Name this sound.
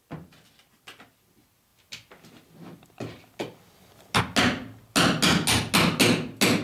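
drill, hammer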